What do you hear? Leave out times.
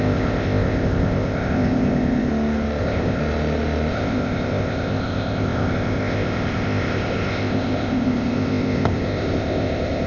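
Motorcycle engine running under way.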